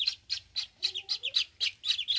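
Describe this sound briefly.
Ducklings peeping.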